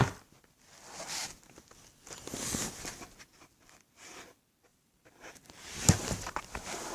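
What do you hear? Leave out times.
Rustling and handling noises.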